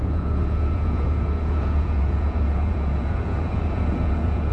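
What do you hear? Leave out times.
KTX-EUM high-speed electric train with a steady low rumble.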